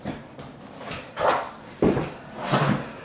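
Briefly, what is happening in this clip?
Chiropractic neck adjustment.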